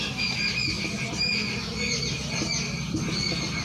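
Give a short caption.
Whiteboard marker squeaking faintly against the board while writing: short, high squeaks coming and going irregularly with the pen strokes.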